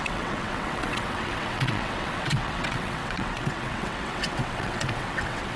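Plastic clicks and taps from a phone in its case being handled on a windshield suction mount, several short sharp ones with the loudest about two seconds in, over a steady low hiss.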